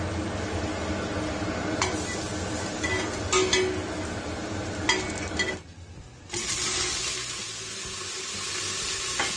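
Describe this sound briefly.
Beef chunks and ginger slices sizzling in a hot stainless steel pot, with scattered clicks of metal tongs stirring them.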